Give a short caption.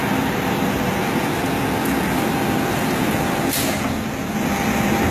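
Small spiral paper tube making machine running: a steady mechanical hum as its belt winds paper strips into a tube on the mandrel.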